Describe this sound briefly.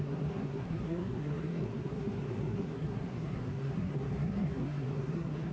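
Steady mechanical hum with one constant pitched tone over a low rumble, unchanging throughout.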